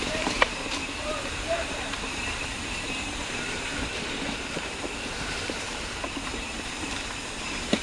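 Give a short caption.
Mountain bike rolling down a leaf-covered dirt trail: tyres running through dry leaves, wind on the camera, and the bike knocking and rattling over bumps. A steady buzzing hum runs under it, typical of an Industry Nine rear hub freewheeling while the rider coasts.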